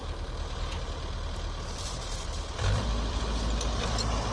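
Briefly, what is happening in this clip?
Farm-machine diesel engine idling with a low, steady hum.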